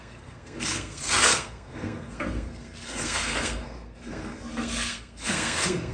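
Plate-loaded leg press sled sliding up and down its rails during single-leg reps: a rushing slide with each stroke, about six in a row.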